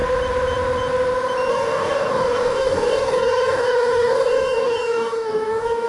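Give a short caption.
Multirotor drone's motors and propellers giving a steady whine, its pitch rising briefly several times as the throttle changes in flight.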